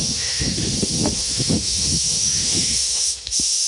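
Compressed-air spray gun hissing steadily as it sprays a clear varnish coat onto motorcycle engine parts, with uneven low rumbling underneath.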